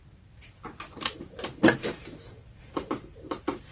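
Irregular light clicks and knocks of small things being handled, starting about a second in, with the loudest knock about halfway through.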